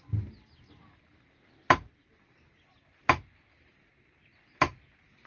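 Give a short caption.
A heavy knife chopping raw chicken on a wooden log block.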